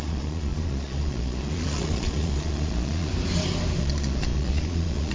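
Steady low rumble of a vehicle driving along a road, engine and road noise. Brief hissing swells come about two seconds in and again past three and a half seconds.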